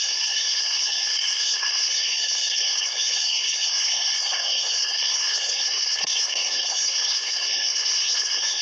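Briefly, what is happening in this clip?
Dense, steady night chorus of insects and frogs, with a continuous high chirring and one steady high trill running through it.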